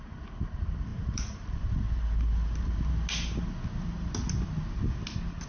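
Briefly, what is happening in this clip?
A flat screwdriver prying apart the plastic housing of an LED panel light: scraping and handling noise broken by several sharp plastic clicks.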